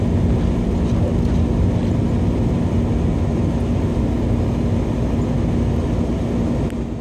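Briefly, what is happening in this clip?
Steady cabin noise of a car driving on a snow-covered road: a continuous drone of tyres and engine with a constant low hum.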